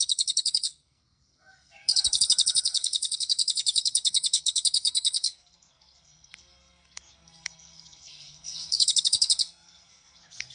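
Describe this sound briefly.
Crested jay (cililin) giving loud, fast rattling calls.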